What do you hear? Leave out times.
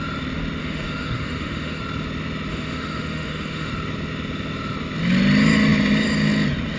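V-drive inboard boat engine running steadily while the boat is under way.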